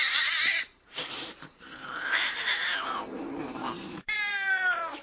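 A cat's rough, noisy cries, then one clear meow falling in pitch about four seconds in.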